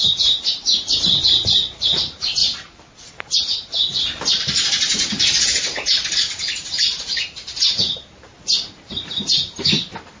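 Small birds chirping in quick, repeated high notes, thick at first and again in a busier overlapping stretch around the middle, then thinning to scattered chirps.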